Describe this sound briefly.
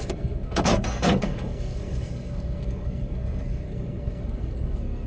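A car running at low speed: a steady low engine and road rumble.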